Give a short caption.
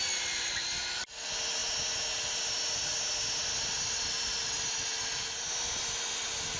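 VEVOR MD40 1100 W magnetic drill motor running steadily as a 10 mm twist drill bores through a metal plate about 5 mm thick.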